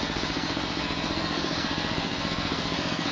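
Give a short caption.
A stationary diesel engine runs at a steady speed, belt-driving a homemade circular sawmill blade that spins freely without cutting while a coconut log is positioned.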